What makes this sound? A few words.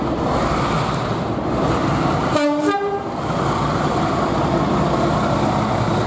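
diesel locomotive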